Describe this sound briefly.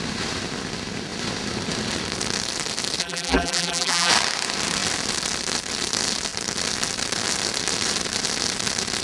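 Brothers 'Pure Fantasy' ground fountain firework spraying sparks with a steady hissing crackle.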